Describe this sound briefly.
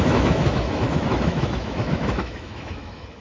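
Three-car JR Shikoku 2700 series diesel express train passing close by.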